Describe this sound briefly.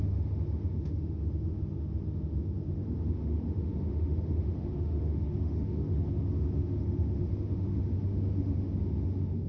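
Mercedes-Benz Citaro O530 city bus diesel engine running with a steady low rumble.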